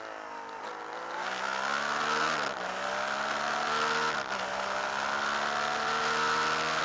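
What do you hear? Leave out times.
Ferrari 312B's three-litre flat-12 racing engine heard on board, revving up through the gears and falling back on the overrun and under braking.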